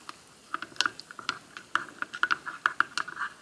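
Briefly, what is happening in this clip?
Plastic packaging crinkling and tearing in several short bursts, with small taps and clicks of a spoon and mug, while a mug of hot chocolate is made.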